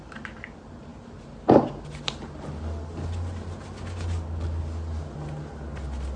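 A small bottle set down on a desk with a sharp knock about one and a half seconds in and a lighter tap just after, then soft rustling of hands rubbing hair product through damp hair.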